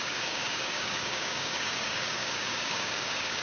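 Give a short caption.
Steady hiss of curry sauce sizzling in a pan on a gas hob as the base gravy reduces.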